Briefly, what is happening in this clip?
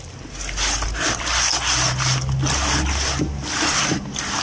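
Wet cement slurry squelching and sloshing as rubber-gloved hands knead and soak old cloth in a plastic bucket, with a few sharp clicks along the way.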